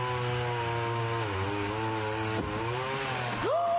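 Chainsaw running at high revs in played-back video audio, its pitch sagging twice as it bogs under load in a cut through a tree limb, with a brief sharp knock about two and a half seconds in. Near the end a person's voice breaks in with a rising-and-falling exclamation.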